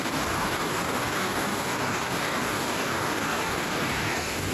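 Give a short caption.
Steady rushing of a swollen, muddy river in flood, its turbulent current churning into standing waves.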